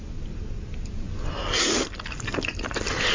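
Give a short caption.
A drink poured from a can over ice into a glass jug, the splashing pour rising in pitch as the jug fills.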